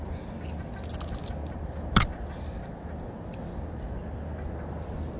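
Steady high-pitched insect chorus from the bank vegetation, with one sharp click a little over one and a half seconds in.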